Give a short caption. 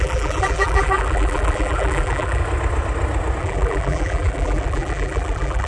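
Tractor and truck engines running with a steady low rumble.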